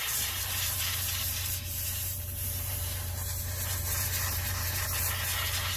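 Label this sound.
spray can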